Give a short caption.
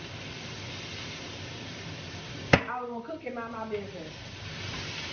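Food frying in a pan, a steady sizzle.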